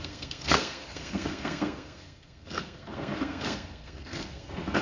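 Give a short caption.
Motor of an automatic paper towel dispenser whirring in short runs as it feeds out towel after towel, with a sharp rip of paper each time a towel is torn off, a few times over.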